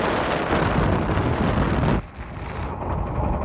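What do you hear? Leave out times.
Wind buffeting the microphone aboard a wooden boat crossing choppy open water.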